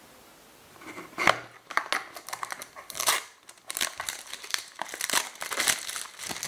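Packaging being opened by hand: crinkling and tearing in quick, irregular bursts that start about half a second in, with a short pause midway.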